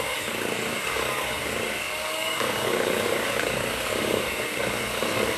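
Electric hand mixer running steadily, its beaters whisking cake batter in a plastic bowl.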